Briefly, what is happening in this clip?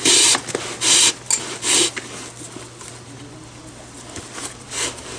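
Leather glove lace being pulled through the lace holes of a Rawlings Pro Preferred glove during relacing.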